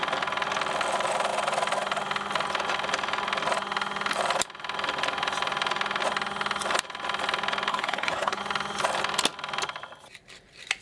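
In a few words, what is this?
centre punch, pillar drill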